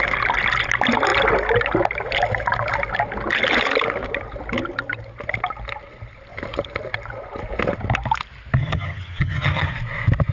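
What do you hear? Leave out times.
River water rushing and churning around a camera dipped into and just under the surface, loud, with splashes.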